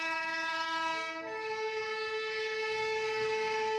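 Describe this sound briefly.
Train locomotive horn sounding one long blast of several notes together.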